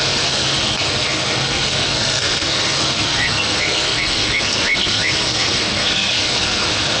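A bird singing: a run of short, rising chirps repeated a few times a second, over steady low noise, with a faint click about half a second in.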